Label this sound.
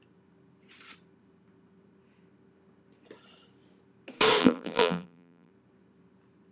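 cough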